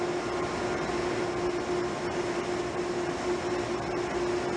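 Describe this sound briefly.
Steady, loud machinery drone of an underground railway station's track level, with a constant hum.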